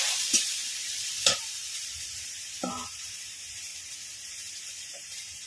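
Spice paste in hot mustard oil sizzling hard in a kadai as water from the spice bowl hits it. The hiss fades after about a second. A steel bowl clinks sharply against the pan twice, about a half and one and a half seconds in.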